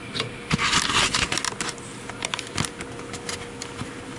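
Light handling noise: scattered clicks, taps and rustling, busiest about half a second in with a sharper click near the end, as the camera is moved about. A faint steady hum runs underneath.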